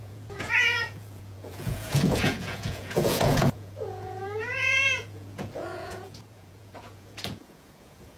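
A deaf white cat meowing loudly: a short meow about a second in, a long drawn-out meow around the middle and a weaker one just after. Between them come about two seconds of loud scuffling and knocks.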